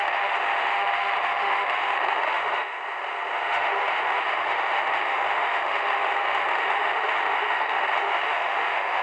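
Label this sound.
radio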